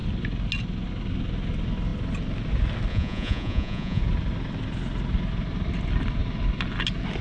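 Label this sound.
outdoor ambience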